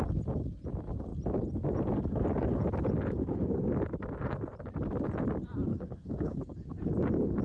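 The single-cylinder diesel engine of a Kubota two-wheel walking tractor chugging steadily with a rapid rhythmic knock as it pulls a trailer under load.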